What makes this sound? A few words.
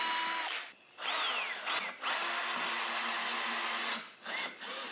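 drill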